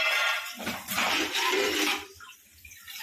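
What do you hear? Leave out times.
A steel ladle stirring sugar into water in a small steel pot, sloshing the water and scraping and clinking against the pot's sides in about four separate bouts, the first the loudest.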